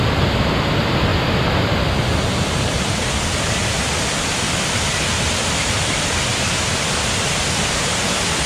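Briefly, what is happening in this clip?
Steady rushing of a waterfall, an even roar of water with no breaks.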